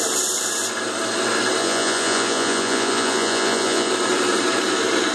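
Metal lathe running with a drill in the tailstock chuck cutting into the end of a spinning metal workpiece and throwing off long stringy chips. A steady motor-and-cutting noise, getting slightly louder as the cut goes on, with a brief dip near the end.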